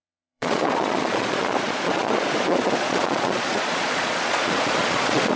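Strong wind and surf washing onto a sandy beach: a steady rushing noise with gusts, starting suddenly about half a second in.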